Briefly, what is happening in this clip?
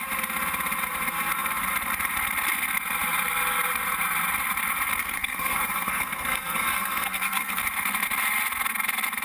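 Open-wheel formula race car's engine idling steadily with the car standing still.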